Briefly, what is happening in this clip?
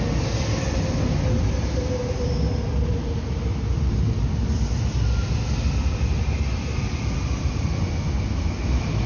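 Seoul Subway Line 3 electric train running slowly past at close range: a steady heavy rumble of wheels on rail, with the electric motor whine gliding down in pitch several times.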